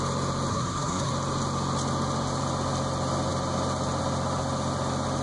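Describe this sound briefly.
Cessna Turbo 182T's turbocharged six-cylinder Lycoming engine and propeller droning steadily, heard inside the cockpit on final approach.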